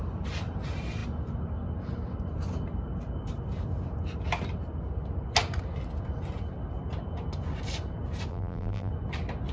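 Scattered clicks and clacks of an electric kick scooter being handled as its folding stem is worked, with one sharp click about five seconds in, over a steady low rumble.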